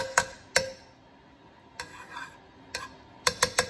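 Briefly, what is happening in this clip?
A spatula knocking and scraping against a nonstick frying pan while stirring melting butter.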